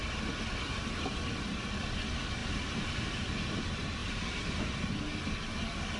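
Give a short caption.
Steam train hauled by an Austerity 0-6-0 saddle tank locomotive, moving slowly: a steady rumble of wheels on rail with a constant high-pitched whine held over it.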